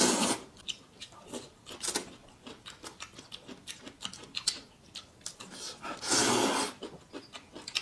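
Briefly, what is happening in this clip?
Close-miked eating: noodles slurped in several loud, noisy bursts over a steady run of wet chewing and crunching of cucumber and boneless chicken feet.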